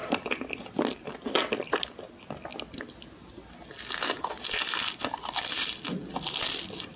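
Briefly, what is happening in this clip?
Close-miked biting and chewing of an ice cream cone topped with candy sprinkles, held in a wafer cone: repeated crisp crunches and crackles, with wet chewing and mouth sounds between bites.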